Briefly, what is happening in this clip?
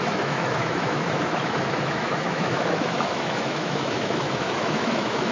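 Mountain stream rushing and splashing over mossy rocks and a small cascade, a steady full rush of water close by.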